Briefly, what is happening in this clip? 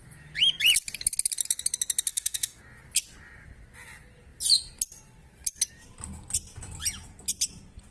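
Fischer's lovebirds chirping: short, shrill chirps scattered throughout.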